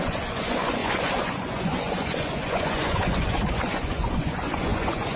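Ocean waves washing on a shore: a steady rushing noise that swells and eases slightly.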